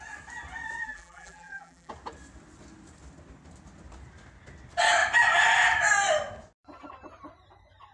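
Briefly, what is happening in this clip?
Kelso gamefowl chickens clucking.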